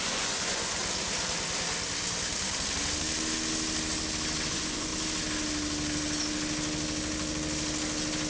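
Straw and coconut-frond chopper machine running, driven by its small engine: a steady loud mechanical drone with a fast, even engine beat. A loud, noisy burst comes just after the start, and a steady tone joins about two and a half seconds in.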